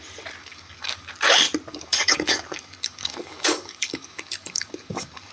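A person biting into a raw home-grown tomato and chewing it: a few wet crunching bites, the loudest about one and a half and three and a half seconds in.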